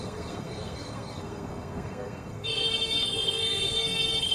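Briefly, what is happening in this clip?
Street traffic running steadily.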